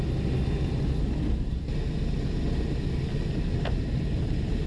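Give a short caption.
A CH-149 Cormorant three-engine search-and-rescue helicopter hovering, heard up close from on board. Its rotors and turbine engines make a loud, steady drone with deep tones.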